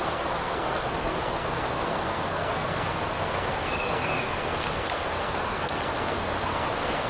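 Steady rushing outdoor background noise, with a few light clicks from cord and a wooden toggle being handled between about five and six and a half seconds in, and a brief high note just after four seconds.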